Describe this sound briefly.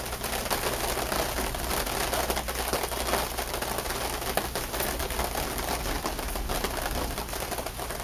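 Heavy rain pouring down steadily, an even hiss of water with a few sharp drip clicks.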